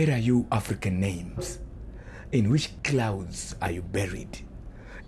The Book Cafe, Harare, Zimbabwe - The Black Poet recites “Africa, my Wonderland…”
The Black Poet aka Mbizo Chiracha recites his work for my mic in the small accountant’s office at the Book Café Harare, where he often presents his songs during Sistaz Open Mic and other public events. In the middle of the piece the poet asks: “Where are you African names? In which clouds are you buried…?”